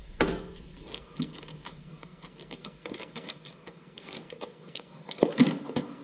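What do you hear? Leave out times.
Plastic battery case scraping and knocking against a motorcycle's battery box and frame as it is worked by hand into a tight space. Scattered clicks and rubs.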